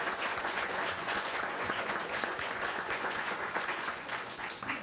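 Audience applauding, a dense patter of many hands clapping that begins to die away near the end.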